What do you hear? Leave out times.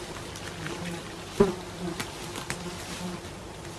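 Horseflies buzzing in a low, steady drone that swells and fades as they fly about.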